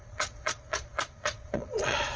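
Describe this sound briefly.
Hand tools handled at work on a boat's steering helm: a low thump.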